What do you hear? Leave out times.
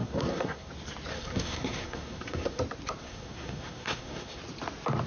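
Bernina 930 sewing machine's needle bar and rotary hook being turned over slowly by hand at the handwheel, with the bobbin area open.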